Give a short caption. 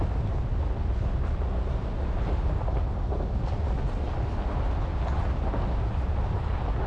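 A 2020 Ford Ranger pickup driving along a gravel trail, heard from a camera mounted on its hood: a steady low rumble of tyres and truck with wind buffeting the microphone, and scattered small ticks of gravel.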